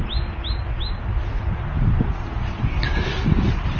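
A small bird calling a quick run of short, high, hooked notes, about three a second, that stops about a second in, over a steady low rumble.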